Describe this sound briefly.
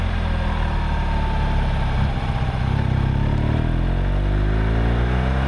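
Motorcycle engine on a track lap, its revs climbing and falling again and again as the bike accelerates out of corners and slows into them.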